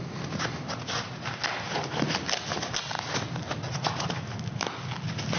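Protective foam packing wrap being torn and pulled back from a motorcycle handlebar: an irregular crackling and crinkling, with a few sharper snaps standing out.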